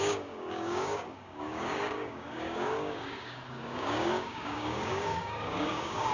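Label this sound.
car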